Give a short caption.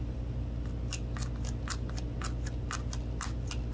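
Toothpick-tipped glove fingers tapping a small handled shot glass: sharp clicks in quick, irregular runs.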